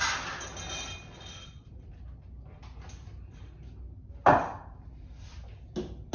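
Dog food poured from a container into a bowl for about two seconds. Then a sharp knock about four and a half seconds in and two clinks near the end as stainless steel dog bowls are set into a wooden raised feeder.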